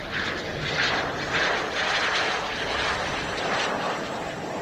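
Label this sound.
jet engine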